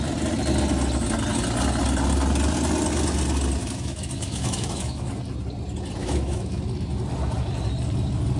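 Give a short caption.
Lowered pickup truck's engine running loudly.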